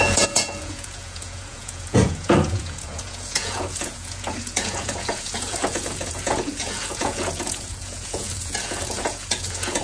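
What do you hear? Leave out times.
Soaked rice frying in oil in a metal kadhai while a steel spatula stirs and scrapes it round the pan, in many short strokes.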